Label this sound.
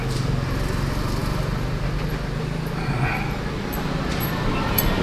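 traffic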